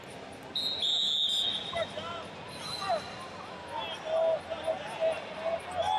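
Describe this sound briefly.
Wrestling arena ambience: many voices of coaches and spectators shouting and talking across the hall, with several short, shrill referee whistle blasts.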